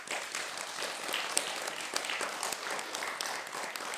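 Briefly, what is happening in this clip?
Audience applauding.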